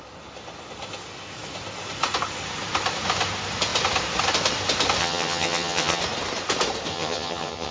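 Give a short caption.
JR Shikoku 2700 series diesel express train passing.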